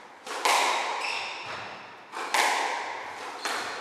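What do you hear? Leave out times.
Squash rally.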